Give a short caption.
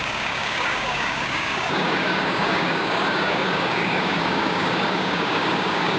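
Fire apparatus diesel engines running steadily.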